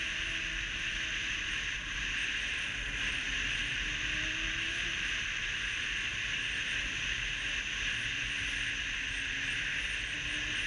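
Snowmobile running steadily at cruising speed: an even, loud hiss with a faint engine tone underneath that drifts slightly in pitch.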